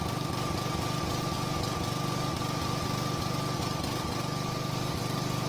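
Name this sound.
lawn mower engine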